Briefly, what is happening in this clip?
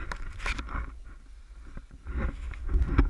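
Snowboard sliding and carving through deep powder snow, a rushing swish in two spells with a quieter lull between them, over a steady low rumble of wind on the camera's microphone.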